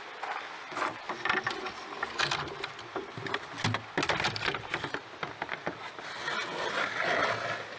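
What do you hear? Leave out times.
Wooden trail-register box being opened and the register binder taken out and handled: a run of irregular knocks and clacks with scraping and rustling between them.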